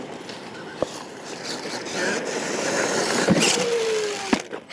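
Radio-controlled monster truck running across a dirt course, its motor revving up over the first few seconds. Sharp knocks come as it hits ramps, and near the end it goes up and flips over.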